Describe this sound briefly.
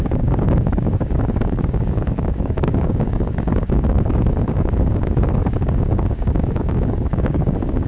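Car driving along a street, heard from inside the cabin through a windscreen-mounted dashcam's microphone: a loud, even rumble of road and wind noise with no distinct events.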